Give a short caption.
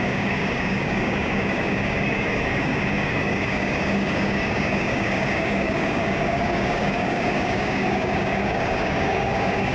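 E7 series shinkansen pulling out of the station and gathering speed past the platform, a continuous rolling rush of the train.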